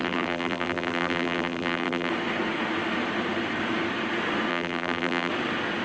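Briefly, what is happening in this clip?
Vacuum hold-down blower of an AXYZ CNC router running with a steady, loud rush of air.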